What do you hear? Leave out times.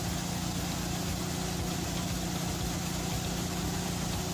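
A motor in the detailing equipment running steadily with a low hum.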